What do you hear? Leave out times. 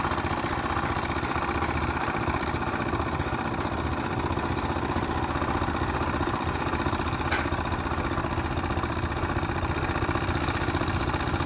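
Plate compactor with a Robin engine running steadily, its plate vibrating rapidly against loose dirt as it is walked along.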